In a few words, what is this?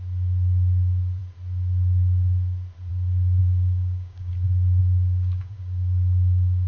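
hum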